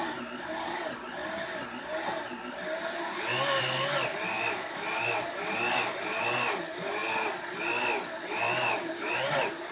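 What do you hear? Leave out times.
An old Vitamix blender running on speed 7, grinding unsweetened coconut flakes into coconut butter.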